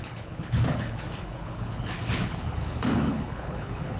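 Work noise with knocks: two louder thumps, about a second in and again about three seconds in, and lighter knocks over a steady background noise.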